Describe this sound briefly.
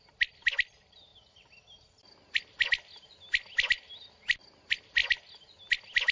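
Common quail singing: loud, sharp, liquid notes repeated in short quick phrases, with a few lower, rougher notes between them.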